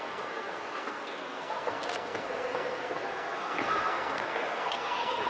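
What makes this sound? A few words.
boxing match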